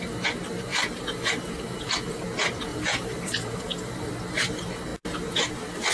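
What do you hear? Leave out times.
Close-miked eating sounds of a person chewing mansaf, rice and lamb in jameed sauce.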